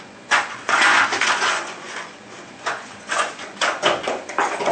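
Hard plastic clicking and rattling as pieces of a gun cleaning kit are handled in a plastic clamshell tray and a clear plastic tube, in irregular bursts.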